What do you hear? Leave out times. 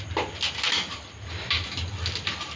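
Metal spoon clicking and scraping against a stainless steel bowl in irregular short knocks, with soft squishing, as boiled potatoes are mashed and mixed.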